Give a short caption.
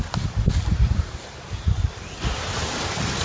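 Handling noise from a leafy tree branch carrying a bee swarm being moved: leaves rustling, with irregular knocks, clicks and low thumps.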